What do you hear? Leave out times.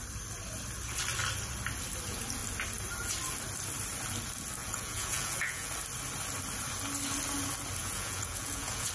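Fish meatballs frying in hot oil in a pan, the oil sizzling and bubbling steadily.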